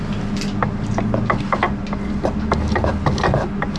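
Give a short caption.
Damaged Toyota Land Cruiser 80 series diff centre with broken ring gear and pinion teeth being turned over by hand.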